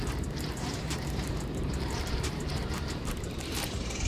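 Baitcasting reel being cranked on a lure retrieve: a steady low whir with faint fine ticking.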